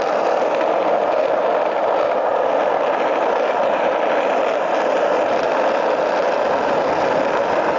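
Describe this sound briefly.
Skateboard wheels rolling fast over an asphalt street: a loud, steady rolling noise with no let-up.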